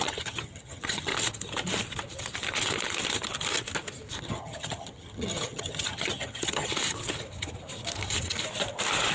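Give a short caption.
Paper envelopes being torn open and crumpled, and paper banknotes rustling as they are pulled out and sorted: irregular crinkling and tearing.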